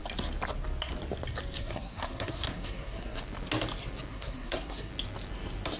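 Close-miked eating sounds: irregular sharp clicks and smacks from chewing meatballs in chili broth, along with a spoon and fork working in the bowl.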